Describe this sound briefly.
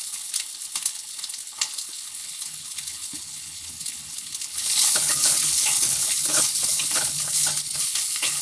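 Chopped onions sizzling in hot oil with mustard seeds in a steel kadai, stirred and scraped with a steel spoon.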